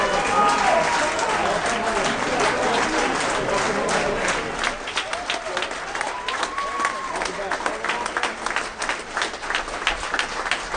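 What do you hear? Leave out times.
A crowd applauding.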